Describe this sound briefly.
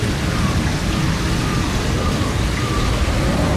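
Steady rushing noise, like running or splashing water.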